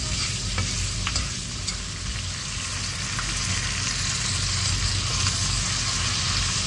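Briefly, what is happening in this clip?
Sauced pork ribs and vegetables sizzling in a stainless steel pan while being stirred, the spatula clicking and scraping against the pan.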